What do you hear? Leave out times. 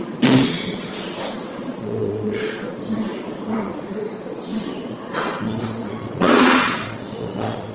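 Indistinct background voices in a large, echoing room, broken by several short loud thuds.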